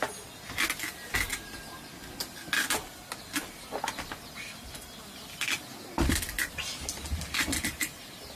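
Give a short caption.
Knife cutting a green vegetable held in the hand: irregular crisp clicks and snaps.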